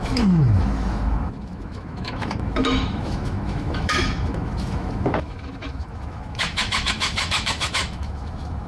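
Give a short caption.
Sharp metallic knocks of tools on the car's underside.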